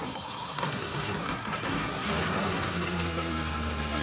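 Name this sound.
snowmobile engine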